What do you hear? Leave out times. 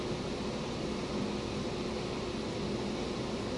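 Steady room noise: the hum and hiss of a running ventilation fan.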